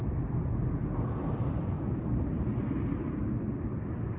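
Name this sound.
traffic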